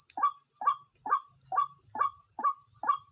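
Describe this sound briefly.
White-breasted waterhen (ruak-ruak) calling.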